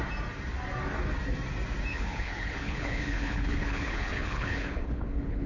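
A steady, loud hiss over the low hum of a large hall, cutting off suddenly about four and a half seconds in.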